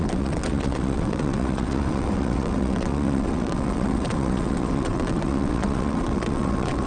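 BMW G 310 RR sport motorcycle's single-cylinder engine running steadily at high speed, around 150–160 km/h, under a heavy, even rush of wind.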